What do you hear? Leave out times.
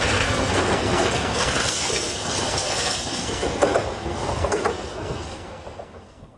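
Container freight train's intermodal wagons rolling past, wheels clattering on the rails.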